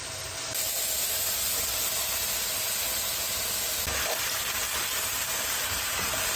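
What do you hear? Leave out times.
Beef strips and broccoli stir-frying in a nonstick pan.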